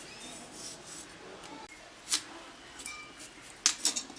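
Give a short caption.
A raw potato being peeled on a bonti, a curved fixed kitchen blade: soft scraping of the skin against the blade.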